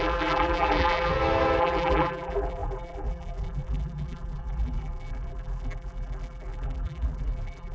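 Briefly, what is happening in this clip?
Freight locomotive air horn sounded by CN 5789, an EMD SD75i, as the train approaches: three long blasts, the last the loudest.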